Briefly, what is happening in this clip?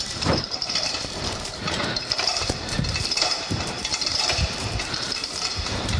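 Manual chain hoist being worked to lower a heavy cast-iron planer table: the hoist chain rattles and clinks without a break, swelling and fading with each pull, with an occasional knock.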